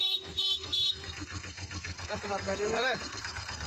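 Motorcycle horn beeped three times in quick succession, short sharp toots, with the motorcycle's engine idling underneath.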